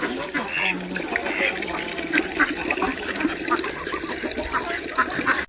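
A flock of farmyard ducks quacking, with many short calls overlapping one another.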